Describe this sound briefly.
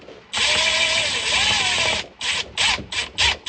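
Knocks and rattles of tools and parts being handled in a sink cabinet.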